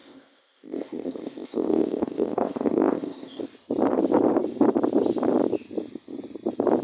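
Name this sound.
bird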